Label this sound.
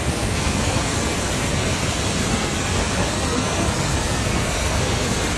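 waterfall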